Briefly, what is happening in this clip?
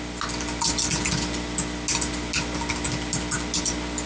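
Typing on a computer keyboard.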